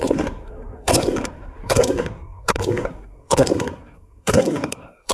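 AR-15 with a 13.7-inch barrel firing 5.56 rounds, single shots at a steady pace of about one a second: seven sharp reports, each trailing off in a short echo.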